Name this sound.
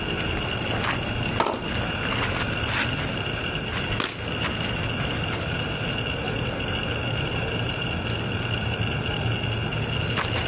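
catcher's mitt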